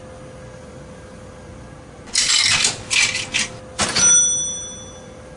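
A rattling metallic clatter lasting about a second, then a sharp clink that rings out with a bell-like ding and fades over about a second. A steady low hum sits underneath.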